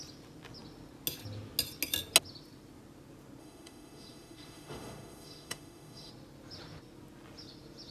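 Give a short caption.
A metal spoon clinking against a bowl now and then as fish pieces are turned in beaten egg white, with a handful of sharp clinks in two clusters, over a faint steady hum.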